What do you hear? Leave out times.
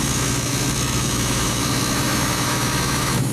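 AC TIG welding arc on aluminum bicycle-frame tubes, tack-welding: a steady electric buzz with a hiss.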